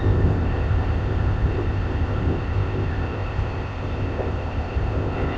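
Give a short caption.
Keikyu 1500-series electric commuter train with Toyo IGBT-VVVF control running at speed, heard from inside the passenger car.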